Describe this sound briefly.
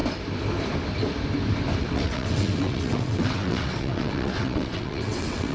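Passenger train coaches running on jointed track: a steady rolling rumble with the wheels clicking over rail joints, and now and then a faint high squeal from the wheels.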